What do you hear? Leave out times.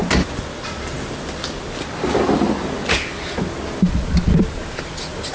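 Small clothes being handled and sorted in a dresser drawer: soft fabric rustling with a few light knocks and clicks from the drawer and its organizer boxes.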